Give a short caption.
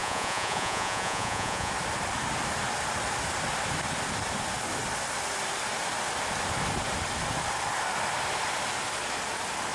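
Heavy rain pouring steadily, a loud even hiss, with low rumbles swelling now and then.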